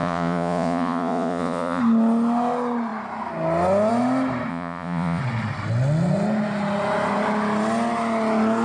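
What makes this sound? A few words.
car engine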